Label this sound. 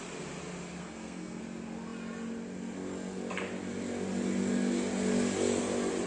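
vehicle engine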